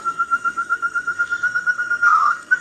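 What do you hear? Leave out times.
Ferruginous partridge singing.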